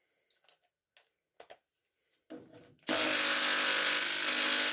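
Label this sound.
impact wrench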